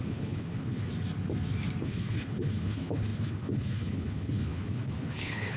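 Dry-erase marker writing on a whiteboard: a run of short, faint strokes as a decimal point and six zeros are drawn one after another.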